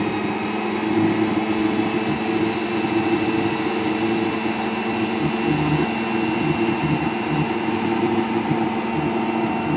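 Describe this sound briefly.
Paul Mixi 2000 motor unit running with no attachment, a loud, steady whine at low speed.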